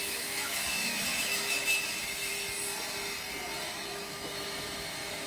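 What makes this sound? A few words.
power tool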